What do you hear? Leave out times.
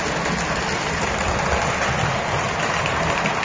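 HO-scale model trains running on the layout's track.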